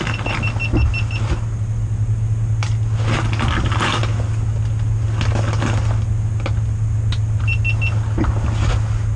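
Fish-finder sonar unit beeping: a quick run of about seven short high beeps, about five a second, then three more near the end, signalling a fish mark under the hole. Light clicks and rustling handling noise come in between, over a low steady hum.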